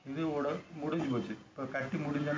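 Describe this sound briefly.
A man speaking, in short phrases with brief pauses between them.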